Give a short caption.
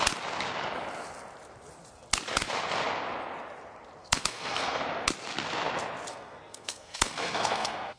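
Rapid shotgun fire from several shooters at clay targets, the shots overlapping, each with a long echoing tail.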